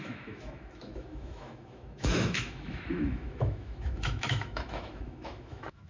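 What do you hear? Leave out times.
Scattered .22 LR rimfire gunshots from several shooters along a firing line, sharp cracks at uneven intervals.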